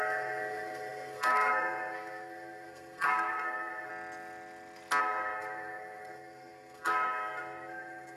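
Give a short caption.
Clockwork clicking and ticking.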